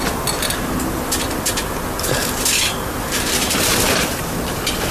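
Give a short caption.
A glass swing-top jar clinking and knocking now and then as water is poured from it around a potted cutting, over a steady low hiss.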